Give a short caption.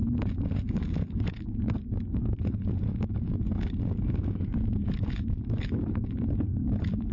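Wind buffeting an action camera's microphone as a steady low rumble, with many sharp rattles and knocks from riding fast over a bumpy dirt forest trail.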